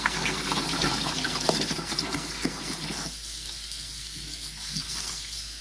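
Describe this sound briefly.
A kitchen faucet runs in a steady stream into a plastic bucket, splashing over a skein of hand-dyed yarn that is being rinsed by hand to wash out excess dye.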